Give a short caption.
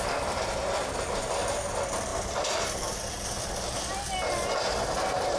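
Outdoor background noise: indistinct voices and a steady low rumble.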